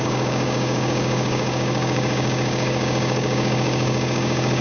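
An engine running steadily, with a constant low hum that does not change.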